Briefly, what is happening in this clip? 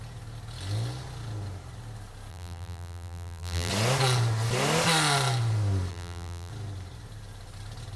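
Ford 2.3-litre four-cylinder engine of a 1990 Mustang, fitted with a Comp Cams 268 camshaft and lifters, idling through its exhaust and revved from idle. There are a few quick throttle blips and two longer revs.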